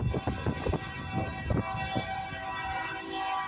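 Kansas City Southern diesel locomotive's air horn sounding one long blast of about three and a half seconds, which cuts off just before the end. Wind buffets the microphone throughout.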